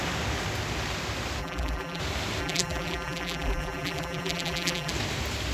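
Heavy rain pouring down in a strong gale, a steady rushing hiss with an uneven low rumble of wind gusts on the microphone.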